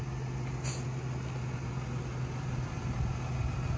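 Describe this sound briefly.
Toyota pickup's engine idling steadily, a constant low hum and rumble.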